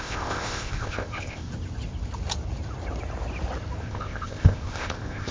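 Loose chickens clucking softly, a few short, scattered calls over a low steady rumble, with one sharp click a little under two and a half seconds in.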